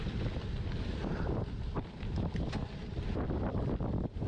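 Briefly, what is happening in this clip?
Wind noise buffeting the microphone of a racing cyclocross rider's camera, over a dense run of short rattles and knocks from the bicycle.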